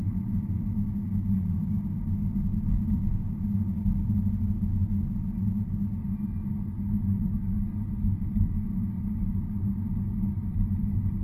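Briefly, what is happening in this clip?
Car cabin noise while driving: a steady low rumble of engine and tyres on the road.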